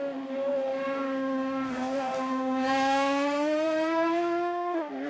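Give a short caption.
Silver Car S2 hillclimb racing car's engine at full throttle, the pitch climbing hard and dropping sharply at each gear change, with several dips and recoveries where it slows for bends and accelerates away again.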